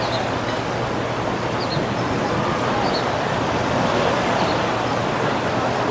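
Steady beach ambience: a constant wash of surf noise, with a few short, high bird chirps over it.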